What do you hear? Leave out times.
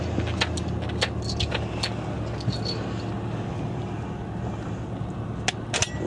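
Light metallic clicks and jingles, scattered irregularly, from gear being handled, over a steady low background hum.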